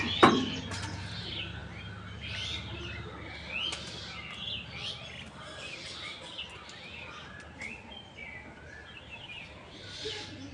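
Small birds chirping and calling on and off, with a single sharp knock about half a second in.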